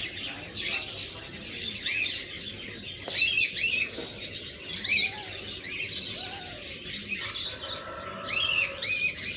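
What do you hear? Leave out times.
Small birds chirping over and over in short, quick, arched chirps, over a faint background hiss.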